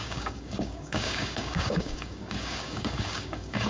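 A hand squeezing and kneading raw chicken drumsticks in a wet spice, salt and lemon-juice marinade in a plastic bowl: soft, irregular squelches and little slaps.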